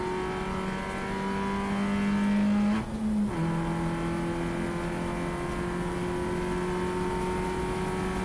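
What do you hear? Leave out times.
Onboard sound of an Alfa Romeo Twin Spark four-cylinder race car engine pulling hard, its pitch climbing steadily in each gear.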